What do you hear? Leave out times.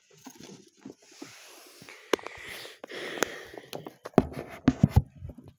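A hamster scurrying on a hard plastic playpen floor: light scratching and scrabbling of claws on plastic.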